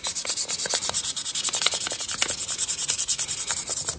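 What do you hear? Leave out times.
800-grit sandpaper rubbed by hand in quick back-and-forth strokes along a steel knife spine and tang, evening out the scratch lines left by coarser sanding.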